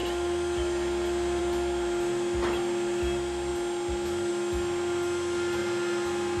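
A CNC router's spindle running with a steady whine, while the axis motors move in short spells as the tool ramps down in a zigzag toward the material.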